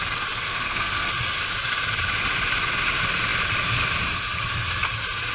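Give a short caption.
Go-kart engine heard through an onboard camera.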